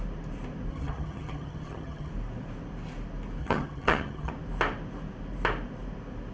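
A magnetic base drill being handled by hand: a few light clicks, then four sharp knocks between about three and a half and five and a half seconds in, over a low steady hum. The drill motor is not running.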